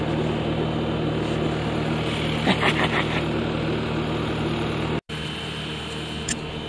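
An engine idling steadily in the background, a low even hum, with a few short crisp rustles about two and a half seconds in.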